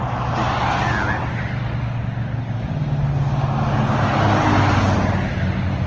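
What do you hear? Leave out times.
Highway traffic: cars and a van pass one after another, each bringing a swell of tyre noise that rises and fades, over a steady low engine drone.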